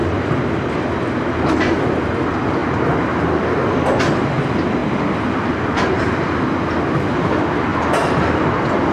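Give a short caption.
Freight train of boxcars and container wagons rolling past: a steady rumble of steel wheels on rail.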